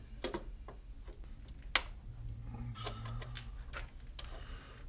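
A 30 amp double-pole circuit breaker being pressed into a load center by hand. Scattered plastic-and-metal clicks and knocks, with one sharp snap about one and a half seconds in as it seats on the panel's bus bars.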